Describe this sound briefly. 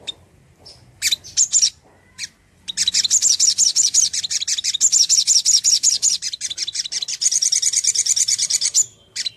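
Caged sunbird (sogon) singing in high, sharp notes.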